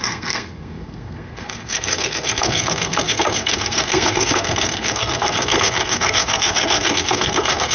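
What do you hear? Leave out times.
Rapid rubbing strokes of hand-polishing the rough solder patch on a stainless-steel Supertrapp motorcycle muffler.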